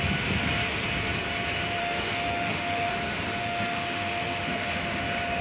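Steady mechanical drone of engines and machinery, with one constant mid-pitched hum running through it and no change in level.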